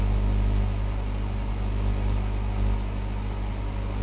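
Steady low electrical hum with a faint even hiss: the background noise of the recording.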